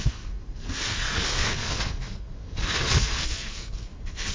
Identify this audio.
Paper Rubbing and Flipping
Sheets of paper sliding on each other. A few sounds of flipping through sheets of paper as well. Recorded on H1N Zoom
paper, paper-flip, paper-rub, paper-rubbing, paper-slide, paper-sliding, turning-pages